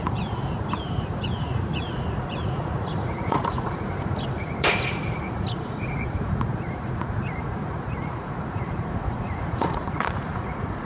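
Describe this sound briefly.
Tennis ball struck by rackets in a rally.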